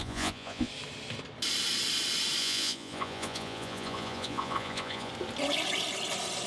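Water lines being blown out with compressed air from an air compressor: a few knocks, then a loud air hiss about a second in, followed by air and water rushing and spitting out of the open faucet and shower lines. The lines are being cleared of water so they won't freeze.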